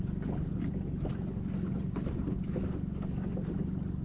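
Small boat's outboard motor running steadily at trolling speed, a continuous low drone with a rapid even pulse, with wind buffeting the microphone and water washing along the hull.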